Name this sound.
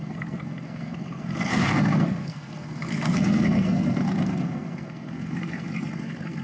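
boat engine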